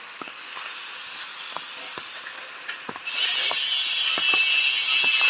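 Footsteps on a wet paved path, about two short steps a second at a walking pace. About halfway through, a steady high-pitched hiss comes in abruptly and becomes the loudest sound.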